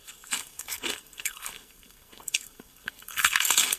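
Close-miked chewing of crispy fried chicken, with small crackly crunches. Near the end comes a loud, longer crunch as a bite is taken into a drumstick's fried crust coated in honey and hot sauce.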